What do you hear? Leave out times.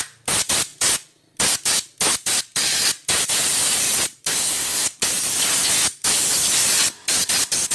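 Compressed-air blow gun hissing in short, repeated blasts as the trigger is pulsed, blowing dust out of a scooter's CVT clutch shoes and driven pulley.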